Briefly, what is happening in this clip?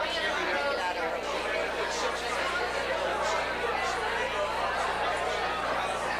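Crowd of party guests talking at once: a steady babble of overlapping conversations with no single clear voice.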